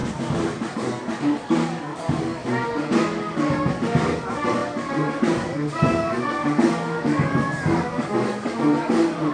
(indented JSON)
{
  "title": "Sevilla, Provinz Sevilla, Spanien - Sevilla, street parade",
  "date": "2016-10-09 13:40:00",
  "description": "At a street parade during Big Bang Festival Sevilla. The sound of the belgium street orchestra Hop Frog performing in the public space.\ninternational city sounds - topographic field recordings and social ambiences",
  "latitude": "37.40",
  "longitude": "-5.99",
  "altitude": "11",
  "timezone": "Europe/Madrid"
}